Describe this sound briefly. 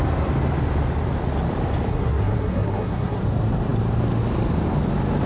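Street traffic: motorbikes and cars passing along a city road, a steady low engine and tyre noise.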